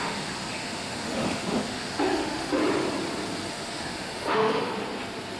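Steady workshop noise with a hiss underneath, broken by a few short clanks, the loudest about four and a half seconds in.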